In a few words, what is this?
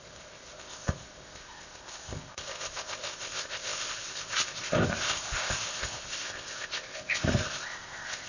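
knife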